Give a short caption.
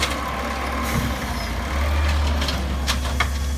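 Freightliner M2 garbage truck with an Amrep automated side-loader body, its natural-gas engine running and revving up and down while the hydraulic arm works, with a whine rising and falling.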